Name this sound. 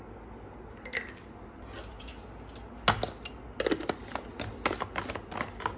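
blender jar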